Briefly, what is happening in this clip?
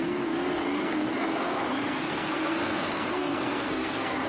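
Midget race cars' engines running around a dirt speedway oval. Their pitch wavers up and down steadily, over a constant wash of noise.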